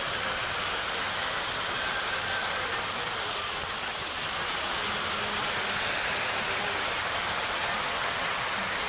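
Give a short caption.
Water jets of a ground-nozzle fountain splashing down.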